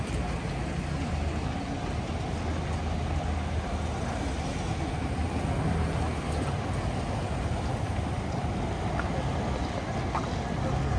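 Steady city street traffic noise, a low engine rumble with no distinct single event.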